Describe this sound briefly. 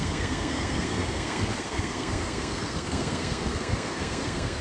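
Foroglio waterfall plunging onto rocks: a steady, even rush of falling water and spray.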